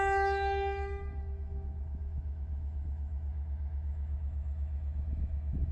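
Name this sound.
diesel locomotive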